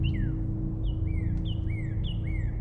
playing the railings of a metal walking bridge. cardinals sing above.